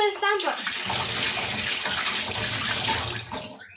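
Water running steadily in a tiled room for about three seconds, cutting off shortly before the end. A woman's voice is heard briefly at the start.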